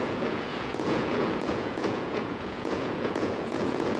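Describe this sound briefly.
Fireworks going off.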